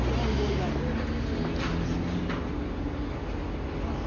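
Steady low rumble of busy city road traffic, with engines running, and voices in the background.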